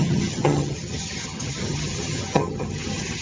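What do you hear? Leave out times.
Commercial pre-rinse spray nozzle hissing as water sprays onto a stainless steel pan, with the water splashing.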